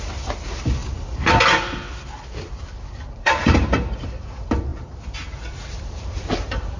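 Metal clanks and clinks as a BMW 750i front brake caliper is handled and fitted back over the disc: two sharp, ringing clanks about a second and a half and three and a half seconds in, then lighter knocks.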